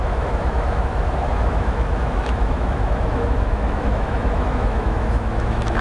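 Diesel locomotive rumbling as an MBTA HSP-46 commuter locomotive approaches: a steady, heavy low rumble, with the engine's hum coming through as clearer tones near the end. A couple of faint clicks.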